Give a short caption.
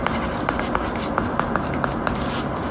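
An Apple Pencil-style stylus tip tapping and writing on an iPad's glass screen: a dozen or so irregular, sharp light ticks over faint steady room noise.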